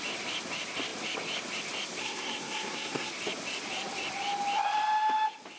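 GWR steam tank locomotive on the move, a quick regular beat with steam hiss, sounding its whistle once about four seconds in: a slightly rising tone held for about a second and a half that cuts off suddenly, the warning given on approaching a tunnel.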